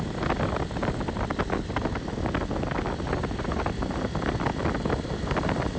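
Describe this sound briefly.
Motorcycle riding at speed on a rough dirt road: heavy wind buffeting the microphone over the engine, with many small knocks and rattles from the bumpy surface.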